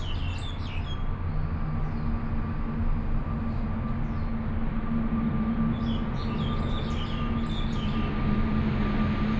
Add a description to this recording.
in the Park, Environmental sounds, Birds singing, Traffic Sound, Aircraft flying through, Tourist, Clammy cloudy, Binaural recordings, Zoom H4n+ Soundman OKM II